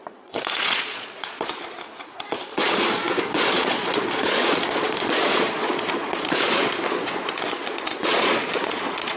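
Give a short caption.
Aerial fireworks shells bursting.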